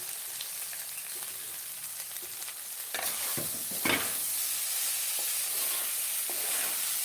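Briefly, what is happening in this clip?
Oil sizzling steadily in a pan as cooked basmati rice is tipped in on top of the frying vegetables.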